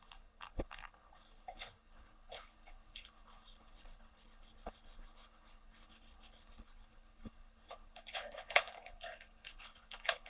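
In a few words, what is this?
laptop keyboard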